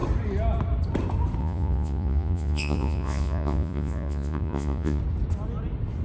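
Tennis ball knocks on a hard court: several sharp, scattered impacts of ball on racket and court, the loudest about a second in and another about five seconds in.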